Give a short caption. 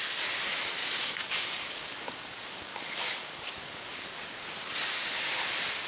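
Steady hiss with irregular rustling and light handling noise, as of hands moving paperback books.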